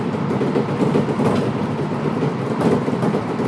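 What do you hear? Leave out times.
Kintetsu electric train running between stations, heard from inside the car: a steady rumble of wheels on rail, with frequent clicks from the rail joints.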